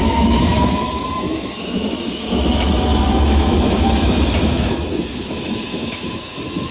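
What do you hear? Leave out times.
London Underground S7 Stock train departing.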